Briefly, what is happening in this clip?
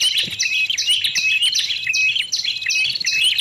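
Tailorbirds (prenjak lumut and red-headed prenjak) calling in a bird-lure recording.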